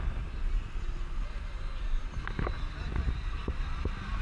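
Open-top Jeep driving, with a steady low rumble of engine, road and wind on the microphone. Several sharp clicks and knocks come in the second half.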